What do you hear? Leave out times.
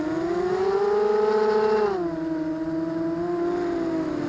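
ZMR250 racing quadcopter's brushless motors and propellers whining, heard from the camera on board.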